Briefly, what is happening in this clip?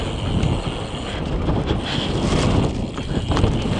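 Wind rushing over a rider-mounted camera's microphone while riding a BMX bike on packed dirt, with the tyres rolling and crunching over the dirt track. The noise rises and falls in surges, with a few sharp clicks.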